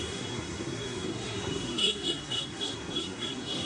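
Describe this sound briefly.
City bus running along a road, with engine and road noise heard from inside the cabin.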